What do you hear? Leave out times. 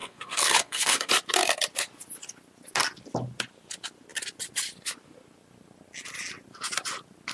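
Scissors cutting through paper or card: short runs of quick snips with pauses between them.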